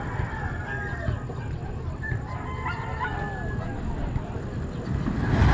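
A rooster crowing twice, each crow a drawn-out call with a bending pitch. A rush of noise swells near the end.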